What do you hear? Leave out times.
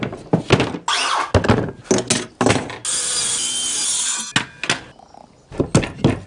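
Knocks and clatter of tools and a long metal straightedge being handled on a plywood sheet.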